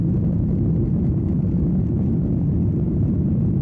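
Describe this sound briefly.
Jet airliner's turbofan engines at takeoff power, heard from inside the passenger cabin: a loud, steady low rumble through the takeoff roll and lift-off.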